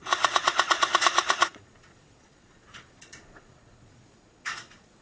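Airsoft M60 firing a short full-auto burst: about fourteen rapid shots at roughly ten a second, lasting under a second and a half. A few fainter single pops follow, one louder near the end.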